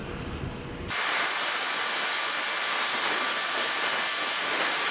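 Jet aircraft noise on an airfield flight line: a low rumble that changes abruptly about a second in to a steady hissing turbine whine.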